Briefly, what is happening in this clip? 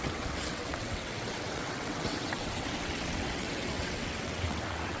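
Shallow rocky river running steadily over stones and small cascades, a continuous rushing of water.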